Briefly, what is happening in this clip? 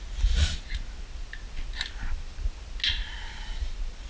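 Scattered light metal clicks and scrapes as a dial gauge and its mounting bar are handled and shifted on an engine block, over a low handling rumble.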